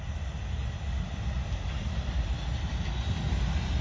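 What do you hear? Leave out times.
A train passing close by: a deep rumble and a dense, steady run of wheel clicks over the rail joints.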